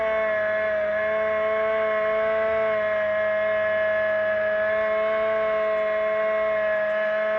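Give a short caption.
Two-stroke chainsaw cutting the tops off wooden pilings to level them.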